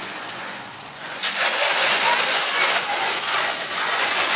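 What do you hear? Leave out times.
Hose spraying water onto a car to wet it down: two short bursts.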